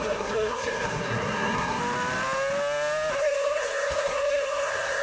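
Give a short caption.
Ferrari F2007 Formula One car's 2.4-litre V8 heard onboard.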